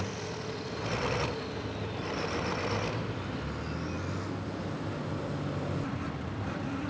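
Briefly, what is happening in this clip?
Turbocharged 466-cubic-inch diesel of an altered farm pulling tractor at full throttle under the sled's load.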